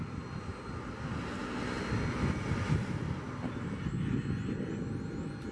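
Jet airliner engines running: a steady low rumble with a hiss that swells in the middle and then eases off.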